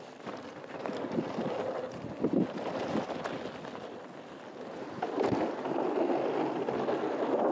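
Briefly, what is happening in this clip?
Full-suspension mountain bike (2013 Norco Truax) riding fast down a dirt bike-park trail: tyres rolling over packed dirt and loose stones, with frequent knocks and rattles of the bike over bumps.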